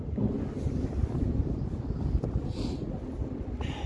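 Wind gusting on the microphone, an uneven low rumble.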